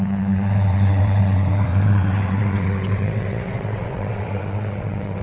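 A steady low engine drone that slowly fades.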